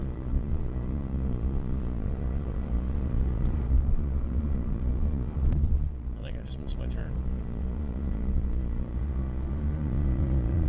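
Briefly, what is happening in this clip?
Car engine and road noise heard from inside the cabin while driving, a continuous low drone.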